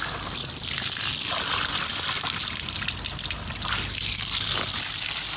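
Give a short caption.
Garden hose spray rinsing foamed coil cleaner out of a dirty evaporator coil.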